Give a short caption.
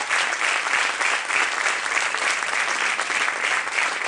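Theatre audience applauding, many hands clapping steadily without a break.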